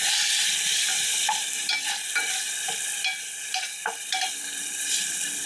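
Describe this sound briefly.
Chicken pieces sizzling in hot oil in a pot on medium heat while a wooden spoon stirs them, with scattered sharp knocks of the spoon against the pot.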